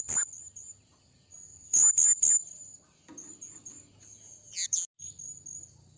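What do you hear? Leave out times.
Blue-crowned hanging parrot (serindit) calling: shrill, very high-pitched chirps in quick runs, with a few sharper, louder notes among them.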